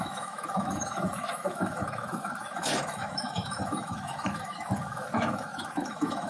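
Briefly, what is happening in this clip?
Rail-mounted tractor's diesel engine running as it pulls a loaded steel wagon along the track, with a steady metallic rattle and sharp clinks.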